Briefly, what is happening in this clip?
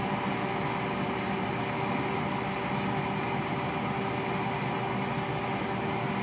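Steady mechanical hum with a few fixed low tones, and two light clicks.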